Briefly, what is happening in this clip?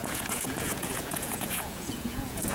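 Footfalls of a high jumper's run-up on a rubberized track.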